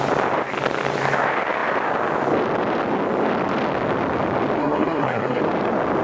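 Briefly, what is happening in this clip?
Speedboat under way: a steady engine drone under heavy wind noise on the microphone and the rush of water past the hull.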